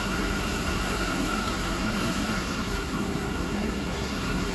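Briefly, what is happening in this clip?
ZF Ecomat IV 6HP504C automatic gearbox of a Scania K230UB bus whining up through an open floor hatch, over the deep drone of the Scania DC09 9.3-litre engine under way.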